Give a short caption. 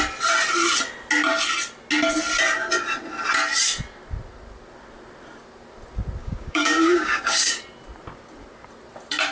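Metal ladle clanking and scraping against a stainless stockpot and a canning funnel as apple pie filling is ladled into a glass mason jar.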